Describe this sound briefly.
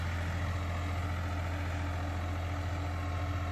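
Farmtrac XP41 tractor's three-cylinder diesel engine running steadily under heavy load, dragging a rear implement through loose sandy soil while its rear wheels slip and dig in.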